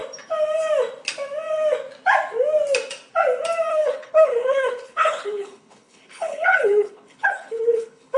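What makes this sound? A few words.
dog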